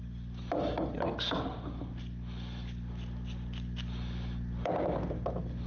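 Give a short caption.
Heavy steel truck lug nuts with captured washers clinking and knocking against each other and the wooden workbench as they are handled, in three short clusters, over a steady low hum.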